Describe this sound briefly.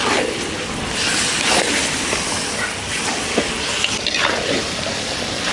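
Mutton pieces tipped into hot spice paste in a metal kadai, sizzling and frying while a spatula stirs and scrapes them against the pan.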